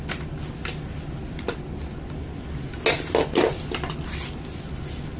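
Hard clicks and clacks of a 49A/53A laser toner cartridge being handled as its retaining pins are worked out with pliers: a few single clicks, then a quick cluster of louder clacks about three to three and a half seconds in.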